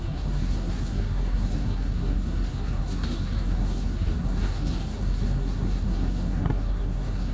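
Steady sizzling hiss of a pan of chicken biryani cooking on a hotplate, with faint crackles and a low hum underneath.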